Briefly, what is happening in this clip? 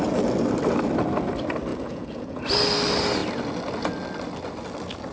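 Electric ducted fan of a 3D-printed RC Yak-15 jet model running as it taxis on asphalt, a thin whine that steps up and down in pitch with the throttle, over the rumble and rattle of its small wheels and landing gear rolling on the rough road. The sound changes abruptly several times.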